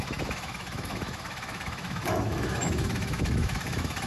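Kubota four-cylinder diesel engine of a Dynapac CG16C II vibratory roller idling with a steady low rumble. A single sharp click comes about two seconds in.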